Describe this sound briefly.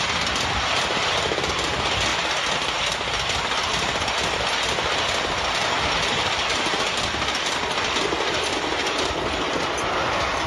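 A 5-inch gauge miniature steam tank locomotive running along the track, its wheels clicking over the rail joints.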